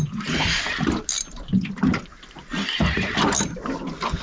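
Irregular knocks and clicks from a small aluminium boat and the angler's spinning tackle while he pumps a heavily bent rod against a big fish, with short bursts of hiss about a second in and again past three seconds.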